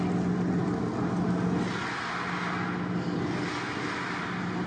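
Steady low mechanical hum under a rushing hiss that swells twice.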